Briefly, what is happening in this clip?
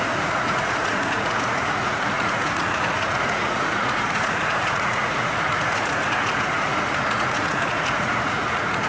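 KATO N-gauge Tokyu 5000 series model train running past on its track, a steady motor whir and wheel rumble.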